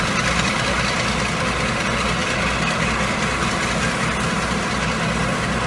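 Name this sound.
engine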